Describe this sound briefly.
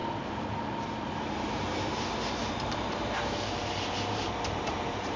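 A steady hum of kitchen machinery throughout.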